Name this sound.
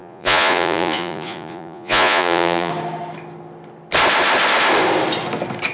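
rifle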